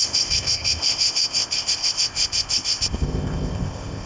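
Cicadas singing in rapid, even pulses, about five a second, that cut off abruptly about three seconds in. Wind rumble on the microphone follows.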